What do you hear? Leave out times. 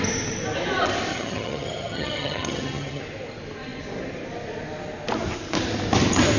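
Rubber dodgeballs bouncing and smacking off the hardwood gym floor and players at irregular moments, with short sneaker squeaks and players' voices, all echoing in a large gym.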